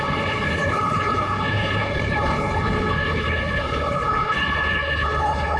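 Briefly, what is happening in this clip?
Two German two-tone fire service sirens (Martinshorn), one a Hella siren horn, sounding at once and out of step. Each alternates steadily between a high and a low tone.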